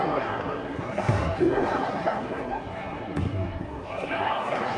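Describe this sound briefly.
Basketball bouncing on a hardwood gym floor, a few separate thuds, under steady spectator chatter in a large, echoing gym.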